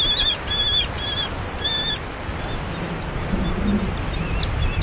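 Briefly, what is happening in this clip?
Eleonora's falcons calling at the nest.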